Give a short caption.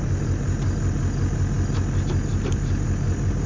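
Duramax 6.6-litre V8 turbo-diesel idling steadily shortly after a cold start, with a few light clicks over it.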